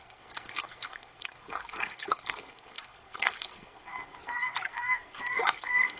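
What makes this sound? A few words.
crane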